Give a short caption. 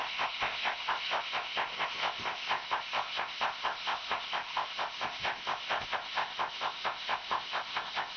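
H0 model train running along the track, heard from on board: a steady hiss with a fast, even pulsing that keeps on without a break.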